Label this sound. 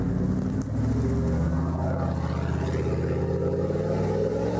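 engine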